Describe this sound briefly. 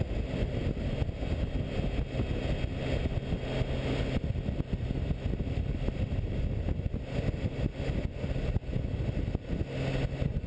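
Heavy wind noise on the microphone of a tank-mounted action camera, over a BMW K1600GTL's inline-six engine running steadily as the motorcycle rides along.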